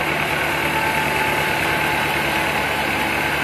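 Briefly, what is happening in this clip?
Horizontal band sawmill running steadily, its blade cutting through a very large log.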